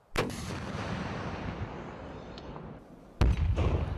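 An RPG-7 rocket-propelled grenade launcher fires with a sharp blast about a third of a second in, followed by a long rumbling tail. About three seconds later the warhead explodes on the target in a second blast, louder and deeper than the first.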